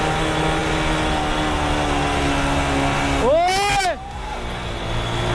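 Motorcycle engine running steadily while riding in traffic. About three and a half seconds in, there is one brief rise and fall in pitch.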